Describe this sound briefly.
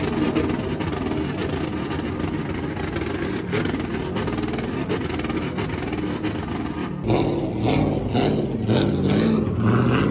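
Pickup truck engine revving repeatedly, its pitch sweeping up and falling back several times.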